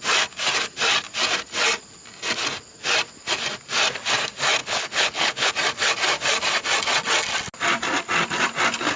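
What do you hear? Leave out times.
Hand frame saw cutting through a wooden branch and a bamboo pole in quick, even back-and-forth strokes.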